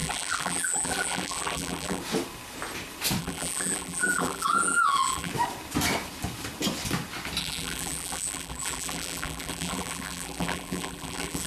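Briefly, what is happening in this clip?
Five-week-old golden retriever puppies playing.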